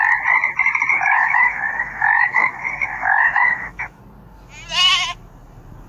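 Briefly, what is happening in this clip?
Recorded animal calls.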